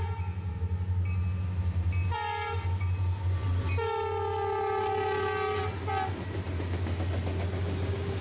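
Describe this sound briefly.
Freight locomotive air horn blowing a chord.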